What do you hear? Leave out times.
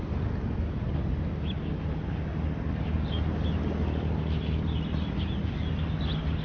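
Ship's engine droning steadily at a low pitch under a rushing noise.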